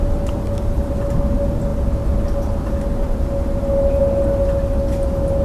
Delaware Township, NJ, USA - Night time on the farm
This recording was taken from my front porch. The temperature was above freezing as you can hear the snow melting off of the roof. There was an interesting cloud coverage, visible from the city lights of Lambertville, NJ, Doylestown, PA, and the Lehigh Valley, PA. A plane went over the house in this sound clip. Toward the end of the clip, there is an interesting hum. I am not sure what the hum is from. It is not from a highway or planes. It is either the Delaware River or wind through the trees.